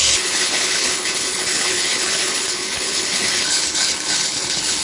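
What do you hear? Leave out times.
Angle grinder grinding on a cast iron exhaust manifold.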